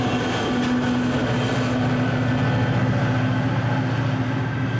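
Diesel locomotive of a GO Transit train running close by: a loud, steady engine drone with a constant hum over it.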